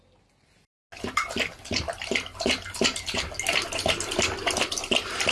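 A dog lapping liquid from a mug: a quick, irregular run of wet laps, starting about a second in after a moment of near silence.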